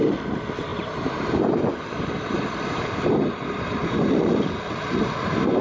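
Kubota tractor's diesel engine running under load while its rear rotary tiller churns through flooded paddy mud. The sound swells and eases irregularly, every second or so.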